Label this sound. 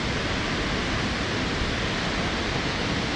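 waterfall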